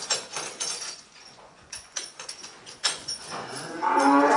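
Barn ambience: scattered knocks and rustles, then one long cattle moo starting near the end.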